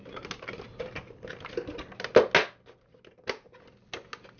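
Hard plastic parts of a Bowser's Doom Ship toy being handled and clipped together, a busy run of small clicks and rattles with a couple of louder clacks about two and a half and three and a half seconds in.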